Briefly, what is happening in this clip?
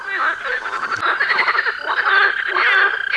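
A dense chorus of frogs calling at the riverside, many calls overlapping without a break.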